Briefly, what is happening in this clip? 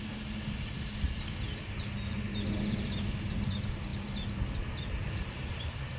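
Birds chirping and singing over a low rumble from S&D 7F 2-8-0 steam locomotive 53808 and its train, drawing in slowly.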